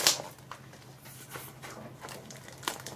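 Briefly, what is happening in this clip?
Trading card pack wrappers crinkling and tearing, with scattered sharp clicks and rustles of handling.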